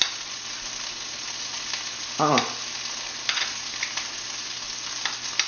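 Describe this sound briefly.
Food frying in a pan on the stove: a steady sizzle with scattered pops and crackles.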